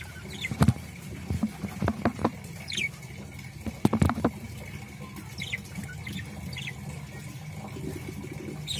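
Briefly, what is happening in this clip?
Budgerigar moving about in a wooden nest box: scattered soft chirps and scratchy ticks and taps on the wood, with a few louder knocks, over a faint steady high whine.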